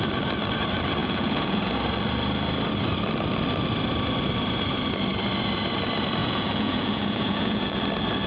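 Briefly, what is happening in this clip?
Motorcycle engine running under way, heard from the moving bike.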